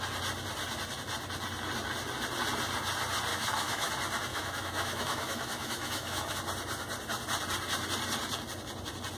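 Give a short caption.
Shaving brush scrubbing soap lather on a shaved scalp: a continuous wet rub of bristles on skin that swells and eases with the strokes.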